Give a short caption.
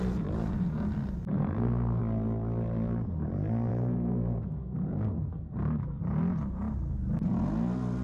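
Can-Am Renegade X-MR 1000R ATV's V-twin engine running hard as the quad drives through deep water, with splashing.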